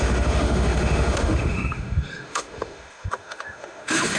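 Suzuki Access 125 fuel-injected scooter's single-cylinder engine running, then switched off about two seconds in and dying away, with a few sharp clicks. Near the end it is started again and runs, after its crankshaft position sensor fault code has been cleared.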